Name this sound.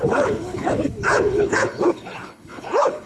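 dog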